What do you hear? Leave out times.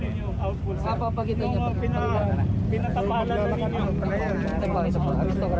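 People talking in conversation, over a steady low engine hum.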